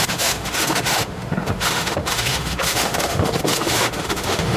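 Cardboard boxes and plastic wrapping being handled and unpacked: scattered rustles, scrapes and light knocks.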